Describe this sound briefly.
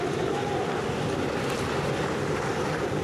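A pack of racing jet skis at full throttle just after a beach start, a steady engine drone, with wind noise on the microphone.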